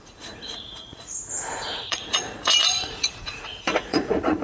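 Steel rotary mower blade and its bolts being handled and fitted back on: scattered metal clinks and knocks, with a few brief high squeaks of metal rubbing, and a quick run of clicks near the end.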